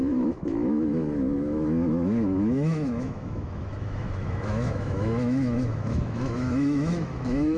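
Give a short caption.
KTM 150 EXC TPI two-stroke engine heard from on the bike, revving up and dropping back over and over as it is ridden on a dirt track. Its pitch climbs and falls with each burst of throttle.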